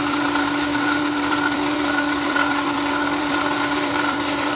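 Small electric motor of a toy spin-art painting wheel running steadily on its slow setting: a constant low hum with a fainter higher whine above it.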